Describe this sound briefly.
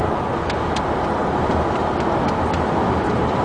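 Steady road and engine noise inside a moving car's cabin, with a few faint clicks.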